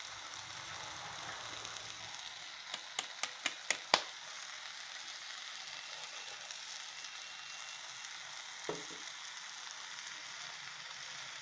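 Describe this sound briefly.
Chopped cluster beans frying in oil in a pan with a steady, low sizzle.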